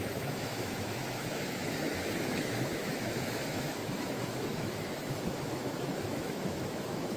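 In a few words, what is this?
river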